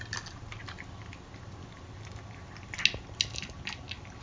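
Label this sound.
cat eating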